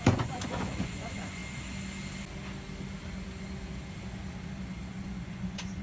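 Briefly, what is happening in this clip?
Steady hum and air-conditioning rush inside a parked Airbus A330 cabin during boarding, with the low voices of passengers in the background.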